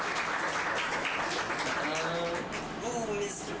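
Audience applauding, the clapping thinning out about two seconds in as voices start talking.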